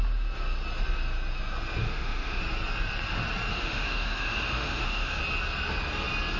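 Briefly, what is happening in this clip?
Syma S006 Alloy Shark 3-channel RC helicopter in flight: its small electric motors and rotors give a steady high whine over a whirring rush.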